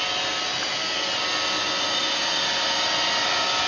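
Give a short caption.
Roomba robot vacuum running on carpet: a steady motor whine whose tones shift now and then.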